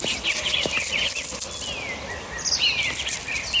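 Birds chirping in the background: a scattering of short, falling chirps, with a few faint clicks.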